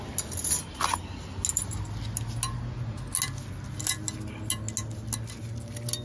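Light metallic clicks and clinks of new pad hardware clips being pressed onto a Honda Pilot's front brake caliper bracket: about a dozen short, sharp ticks at irregular intervals.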